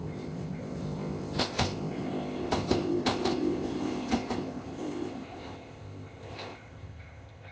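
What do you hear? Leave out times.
Japanese level-crossing warning bell ringing in a steady repeating pattern while an electric train runs through the crossing.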